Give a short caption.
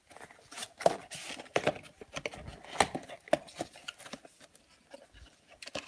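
Cardboard product box being torn open by hand: paper and the flap's seal tearing.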